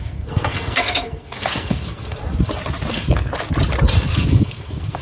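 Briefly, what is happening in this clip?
Car engine running, a low uneven rumble, with irregular clinks and knocks over it.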